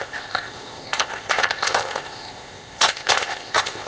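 Sharp metallic clicks and clacks of a rifle magazine change during a retention reload. A quick run of clicks comes about a second in, and louder clacks about three seconds in.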